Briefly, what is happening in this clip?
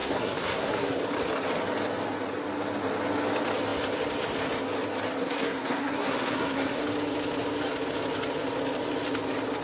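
Homemade plastic shredder running steadily, a constant loud machine hum with a droning tone.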